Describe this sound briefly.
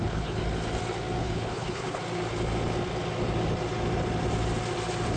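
Kubota tractor's diesel engine running steadily under load while pulling a plough, with a steady whine above the engine drone.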